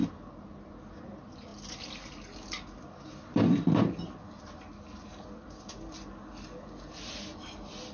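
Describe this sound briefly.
Warm milk poured from a glass jug into flour in a glass bowl, with glass knocking on glass.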